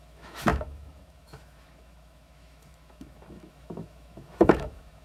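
Large plastic water-cooler jug being pressed down by hand to squeeze the air inside for a cloud-in-a-bottle demonstration. Its walls give two loud knocks, about a second in and near the end, with a few fainter creaks and knocks between.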